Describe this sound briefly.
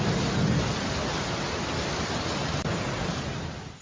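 Heavy rain falling steadily, with low rumbles of thunder underneath.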